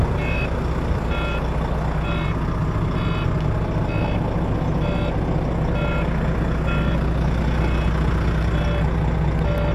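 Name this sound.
warning buzzer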